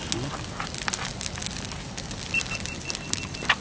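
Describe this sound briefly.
Open fire of rice straw and wood burning with a steady crackle of small pops.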